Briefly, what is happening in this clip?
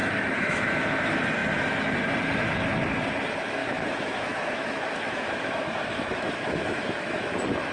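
A steady engine-like mechanical drone, loud and even.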